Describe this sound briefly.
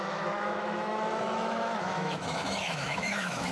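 Rally cars at full throttle on a tarmac stage, one after another. A Škoda Fabia's engine revs rise and drop through quick gear changes as it pulls away.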